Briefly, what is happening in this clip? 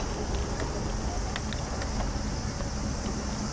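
Steady high-pitched insect chorus, like crickets.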